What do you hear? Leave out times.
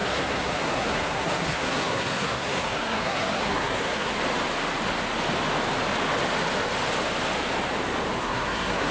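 Ocean surf: small waves breaking and washing up a sandy beach. It is a loud, steady rush of surf that swells and eases only slightly.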